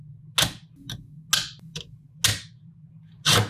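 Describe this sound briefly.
Small neodymium magnet balls snapping and clicking against each other as a sheet of them is peeled off and pressed onto a cube. The clicks are sharp and irregular, some loud, over a steady low hum.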